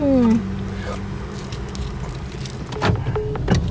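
A person's short falling vocal sound at the start, then the low steady hum of a car's idling engine heard from inside the cabin, with two sharp plastic clicks near the end as a domed plastic sundae cup is handled.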